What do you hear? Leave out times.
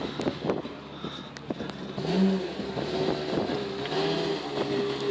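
Porsche Carrera GT's V10 engine running and being revved in short blips, its pitch stepping up and holding before dropping back, with people talking nearby.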